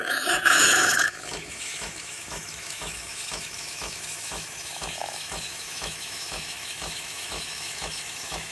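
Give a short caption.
Nespresso Lattissima Touch capsule machine frothing milk into a glass: two short clicks.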